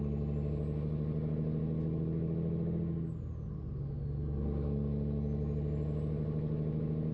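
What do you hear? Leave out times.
Kenworth W900 semi truck's diesel engine heard from inside the cab, pulling steadily and upshifting through the manual gearbox.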